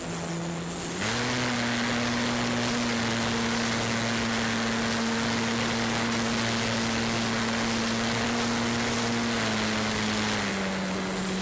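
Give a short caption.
RC model airplane's motor and propeller heard from the onboard camera: a loud, steady whine over rushing wind.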